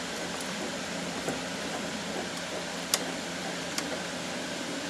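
Steady low mechanical hum, with a few light clicks from hands fitting a mounting bolt through a plastic wide-body over-fender at the wheel arch.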